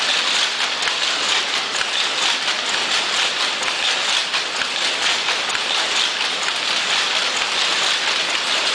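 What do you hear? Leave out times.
Jacquard rapier loom running, a dense, steady rattling clatter of very fast ticks with no pauses.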